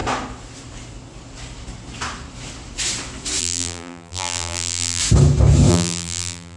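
Rubbing and brushing noises with a few dull knocks, the loudest a heavy low thump about five seconds in: a person moving about close to the microphone and handling a wooden broom.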